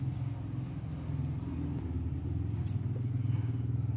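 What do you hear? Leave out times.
BMW E34 M5 rear door handle pulled and the latch releasing: two sharp clicks.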